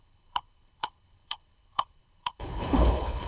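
Clock-like ticking: six sharp, evenly spaced ticks, about two a second, then faint room noise near the end.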